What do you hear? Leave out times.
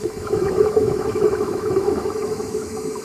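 Scuba diver's breathing through a regulator, heard underwater.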